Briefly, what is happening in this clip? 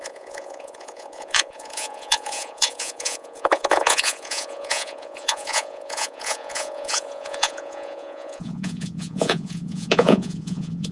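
Metal hand tools and engine parts clinking, knocking and scraping in irregular handling sounds.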